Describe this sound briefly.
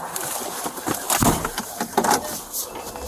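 A person climbing into a car's driver's seat: rustling of clothing against the body-worn camera, with a few knocks and thumps.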